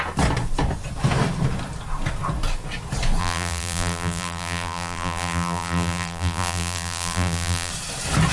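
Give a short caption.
A wooden spoon stirring barley-flour batter into hot milk and water in a saucepan, knocking against the pan at irregular moments as the porridge is mixed. It begins with the batter being poured in from a bowl.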